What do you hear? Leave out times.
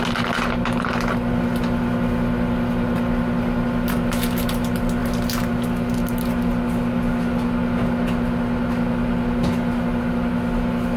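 Microwave oven running with a steady hum, with baked potatoes inside.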